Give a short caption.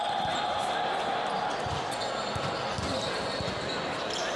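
Indoor volleyball court ambience in a large echoing hall: players' voices and calls, with repeated ball bounces and knocks on the hard court floor. A high, thin tone comes and goes many times throughout.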